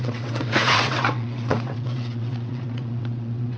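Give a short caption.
VHS tapes being handled, one put down and another picked up from the row: scattered sharp clicks, knocks and rustles.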